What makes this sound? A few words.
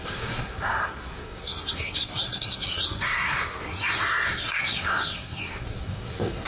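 bird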